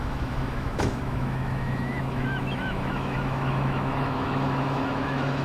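Gulls calling faintly with a series of short, curved cries over a steady low hum, fading in at the start. One sharp click cuts through a little under a second in.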